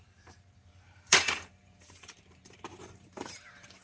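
Tools being handled and set down: one sharp metallic clatter about a second in, then two lighter clinks near the end.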